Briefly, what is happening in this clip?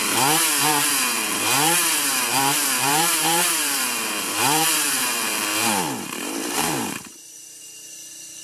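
A 49cc two-stroke pocket bike engine, running free with no load, revved up and down over and over.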